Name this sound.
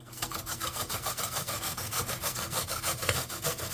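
vegetable peeler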